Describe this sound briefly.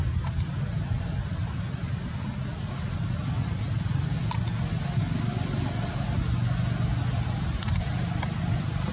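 Outdoor ambience of a steady low rumble with a continuous high-pitched insect drone, broken by a few faint clicks.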